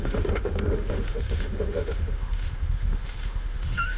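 Safari vehicle's engine running with a steady low rumble, and the vehicle's body knocking and rattling on the dirt track.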